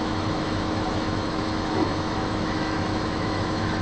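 Tabletop compressor nebulizer running with a steady hum, its air pump turning liquid medicine into mist for a face mask.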